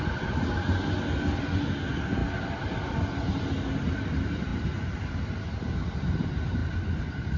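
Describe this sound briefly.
JR 209 series electric commuter train running alongside at close range, wheels clicking over the rail joints.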